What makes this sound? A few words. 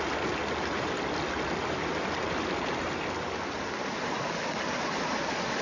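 stream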